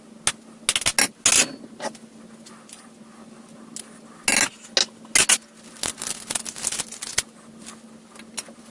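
Metal spoon clinking and scraping against small ceramic dishes as spices are scooped out and tapped into a mixing bowl: a string of sharp clicks, the loudest a little before halfway, then a light patter of small ticks.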